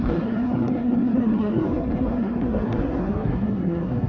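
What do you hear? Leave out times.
A steady, deep rumbling noise.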